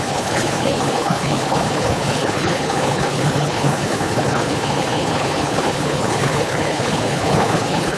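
Steady machinery noise from a running three-layer blown film extrusion line, an even hiss with a faint low hum underneath and no distinct knocks or changes.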